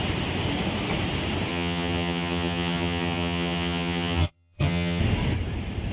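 Steady rushing of a lahar, a fast flood of volcanic mud, sand and rocks pouring down a river channel. The sound cuts out for a moment about four and a half seconds in and comes back with a heavier low rumble.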